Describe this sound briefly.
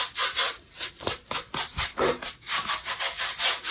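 Paintbrush dabbing and stroking paint onto a lamp base in quick, repeated scratchy strokes, building up a textured finish, with a couple of brief pauses.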